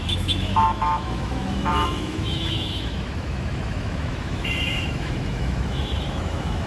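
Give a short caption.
Busy city road traffic: engines running steadily, with many short horn honks from the passing vehicles.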